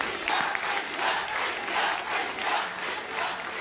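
Large studio audience applauding, a dense, steady clapping.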